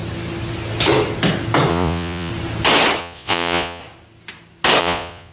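A string of pistol shots from a Rock Island Armory Tac Ultra FS HC, fired one at a time and in quick pairs about a second or two apart, each report ringing on briefly in the indoor range.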